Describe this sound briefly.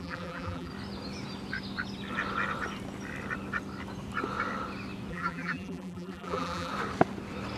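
A group of mallard ducks quacking in many short, irregular calls, over a steady low hum.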